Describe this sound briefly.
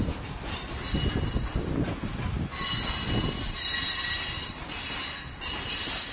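Freight train of open coal wagons rolling past, its wheels squealing in several high steady tones that come and go over a low rumble.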